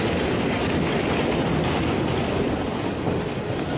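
Wheels of a narrow-gauge train's wagons and brake van rolling past close by, rumbling and clattering on the rails, easing slightly near the end.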